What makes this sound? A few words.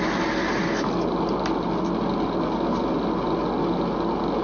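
water tap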